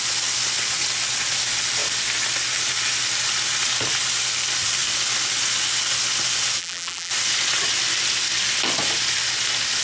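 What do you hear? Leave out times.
Filet mignon steaks sizzling in hot olive oil and melting butter in a cast iron skillet, a steady hiss.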